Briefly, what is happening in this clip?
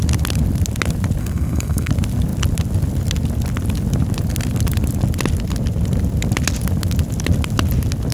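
Fireplace ambience: a wood fire crackling.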